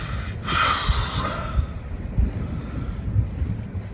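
A man's long, breathy sigh about a second in, a sigh of disappointment at a lost fish, over a faint low rumble.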